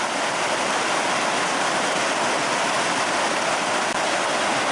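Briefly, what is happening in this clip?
Mountain stream rushing over rocks.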